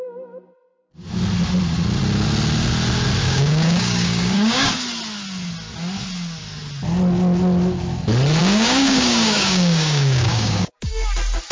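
Car engine revving hard several times. The pitch climbs to a peak and drops off, blips briefly, holds, then makes one long climb and a slow fall back down.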